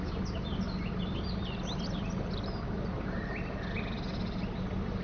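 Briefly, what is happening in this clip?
Songbirds chirping and trilling over the steady low hum of a narrowboat's diesel engine running as the boat cruises.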